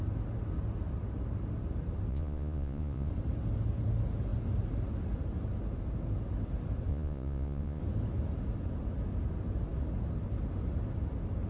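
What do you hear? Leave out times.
Steady low road and engine rumble of a car cruising on the highway, heard from inside the cabin.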